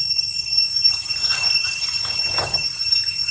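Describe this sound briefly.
Outdoor ambience: a steady high-pitched insect drone.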